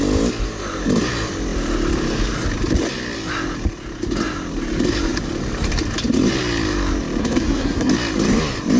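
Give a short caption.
Yamaha YZ250 single-cylinder two-stroke dirt bike engine revving up and down as the throttle is worked constantly along a rough trail, with knocks and clatter from the bike over the bumpy ground.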